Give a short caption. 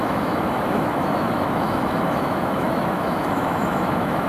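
Steady hum of distant city traffic, fading slightly, with a few faint high chirps.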